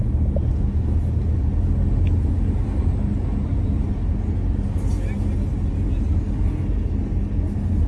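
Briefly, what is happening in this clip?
Steady low road and engine rumble of a car driving at city speed.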